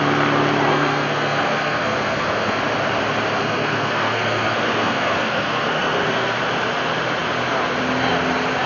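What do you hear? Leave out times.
Engine and propeller of a Pitts S-1S aerobatic biplane droning through a routine.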